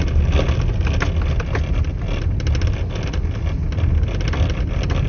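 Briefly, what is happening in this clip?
A vehicle driving along a sandy dirt track, heard from inside the cab: a steady low rumble of engine and road noise, with light clicks and rattles throughout.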